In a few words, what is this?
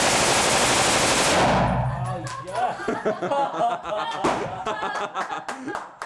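machine gun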